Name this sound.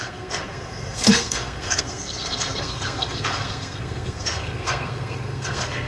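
blowgun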